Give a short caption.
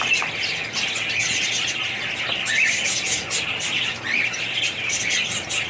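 Budgerigars chattering, a continuous stream of overlapping chirps and squawks.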